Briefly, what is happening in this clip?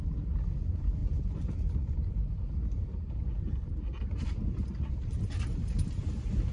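Car driving along a rutted dirt road, heard from inside the cabin: a steady low rumble of engine and tyres.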